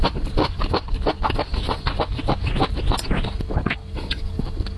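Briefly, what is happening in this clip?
Close-up eating of spicy skewered food in chili sauce: wet chewing with many quick mouth clicks and smacks.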